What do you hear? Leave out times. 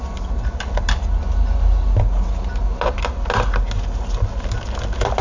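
Irregular small clicks and taps of a screwdriver, screws and the plastic case of an HP EliteBook 2530p laptop being handled while it is taken apart, over a low steady hum.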